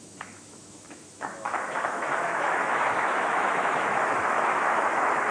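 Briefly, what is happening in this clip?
A snooker cue strikes the cue ball and balls click together several times.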